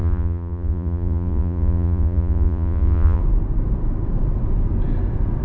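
C8 Corvette cruising at a steady speed: a continuous low engine and road rumble with no revving.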